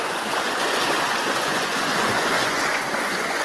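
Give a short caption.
A fast, shallow river rushing over stones, with splashing from hikers wading through it and a wooden wading pole striking the water.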